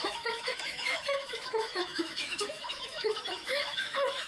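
A woman laughing in a run of short, giggling bursts, the loudest near the end.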